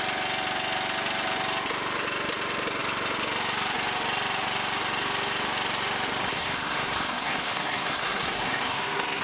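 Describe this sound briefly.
2005 Bolens (MTD) riding mower's engine running steadily under way as the mower is driven across a lawn, heard from the driver's seat.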